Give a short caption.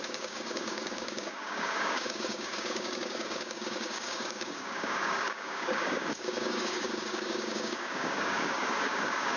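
Steel knife blade being rubbed back and forth by hand with an abrasive to scour off rust, a steady scratchy scraping over a steady machine-like hum.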